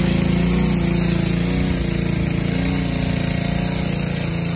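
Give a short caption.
An engine running steadily.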